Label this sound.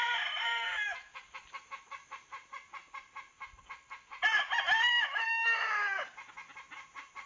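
rooster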